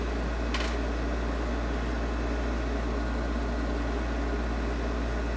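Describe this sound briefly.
Steady background hum and hiss, with a few light clicks of small metal parts being handled.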